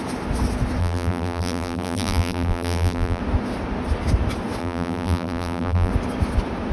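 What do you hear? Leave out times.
Hands handling paper: sheets, instant photos and paper labels rustling and sliding over notebook pages and the tabletop, with scattered light taps and soft thumps. A faint steady hum lies underneath.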